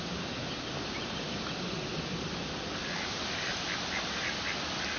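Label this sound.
duck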